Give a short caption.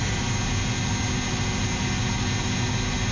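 Steady cabin noise of a Kamov Ka-226 helicopter, its twin turboshaft engines and coaxial rotors running: a deep rumble under a steady high turbine whine.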